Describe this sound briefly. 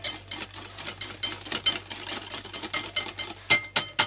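Wire whisk beating a liquid egg, sugar and oil batter in a glass bowl: rapid, rhythmic clinks of the wires against the glass, in three spells with short pauses between them.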